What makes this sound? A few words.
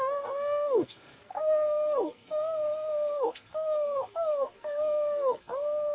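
child voice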